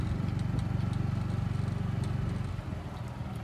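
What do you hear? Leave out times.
Golf cart driving along a paved cart path, its motor running with a steady low drone and body rattles.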